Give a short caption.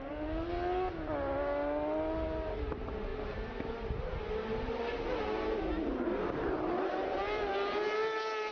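Crosscar racing buggies at full race pace, their engines revving up and dropping back over and over as they shift gears and brake for corners.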